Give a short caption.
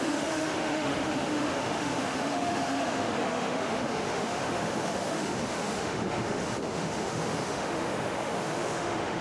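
Eidan 7000-series subway train rolling into the platform at low speed: steady wheel and rail noise with a motor whine whose pitch glides downward as the train slows.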